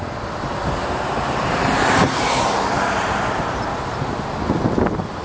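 Wind buffeting the microphone over the rushing roar of a Boeing 777's twin jet engines on approach. The roar swells for a second or so about one and a half seconds in.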